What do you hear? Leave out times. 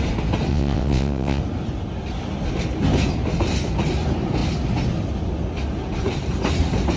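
Train rolling past with its wheels clicking over the rail joints, loud and steady.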